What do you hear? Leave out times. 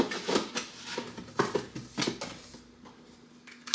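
Tools and a cardboard box handled on a workbench: scattered clicks, knocks and rustles.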